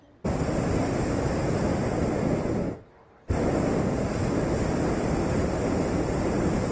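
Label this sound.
balloon burner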